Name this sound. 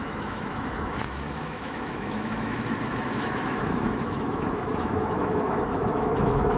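running water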